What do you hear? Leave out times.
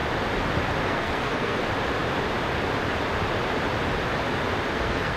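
Steady, even rushing outdoor ambience with no distinct events, the kind made by wind or distant water.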